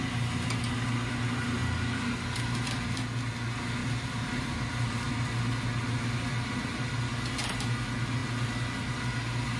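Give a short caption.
500 kg ribbon mixer running empty, its geared electric drive motor giving a steady hum with a whine. A few light ticks sound over it.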